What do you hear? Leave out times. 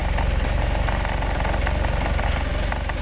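A 2009 BMW R1200RT's boxer-twin engine running loudly just after starting, as the bike moves off.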